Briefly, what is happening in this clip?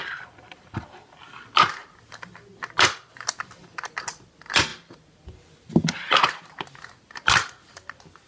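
Dice-stacking cup work: dice clacking and rattling inside a plastic cup moved over a hard tabletop, in a series of sharp, irregular clacks with a few short rattles.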